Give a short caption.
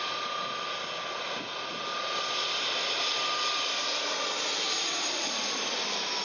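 ATR twin-turboprop airliner on final approach, passing low and close.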